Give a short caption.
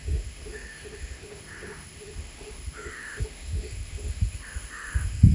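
Crows cawing, several short calls scattered through, over a steady high-pitched whine and low rumbling bumps.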